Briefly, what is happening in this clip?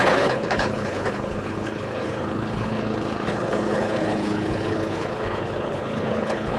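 Tekna TR 60 wheeled brush cutter's 6.5 hp petrol engine running steadily at working speed as its spinning cutting head clears brush.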